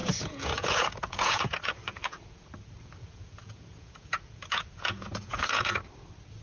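Plastic cassette tape cases clattering and scraping against each other as they are handled, in two bouts of rapid rattling clicks, the second starting about four seconds in.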